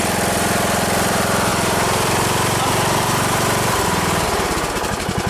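A 17.5 HP, 502 cc single-cylinder Briggs & Stratton engine on a Troy-Bilt riding mower running steadily. About four seconds in it drops to a slower speed with a distinct chugging beat.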